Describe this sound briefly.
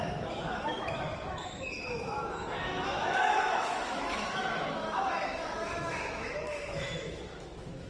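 Indoor volleyball game in a large echoing hall: players and spectators calling and chattering over one another, with the ball being struck and knocking off the court.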